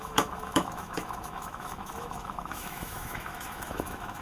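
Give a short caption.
Chicken and broccoli cream sauce simmering in an electric cooking pot: a faint, steady fizzing bubble.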